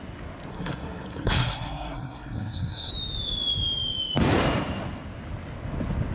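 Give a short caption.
Japanese display fireworks going off.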